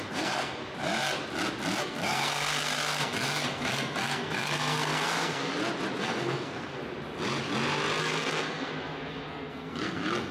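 Monster truck's supercharged V8 engine revving hard, the throttle stabbed on and off in quick repeated bursts with a few longer held pulls. It eases off to quieter running near the end.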